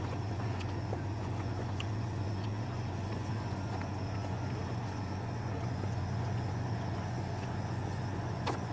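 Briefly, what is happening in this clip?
A steady low machine hum over a faint hiss.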